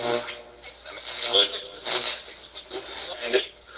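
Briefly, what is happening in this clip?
Ghost box app playing through a small speaker.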